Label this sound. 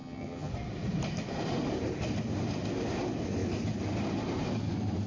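train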